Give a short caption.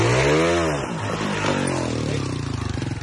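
Trials motorcycle engine running at low revs, with clatter and scraping from the rocky ground.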